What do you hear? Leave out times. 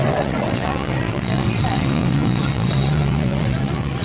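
Busy roadside ambience: road traffic running with indistinct voices in the background.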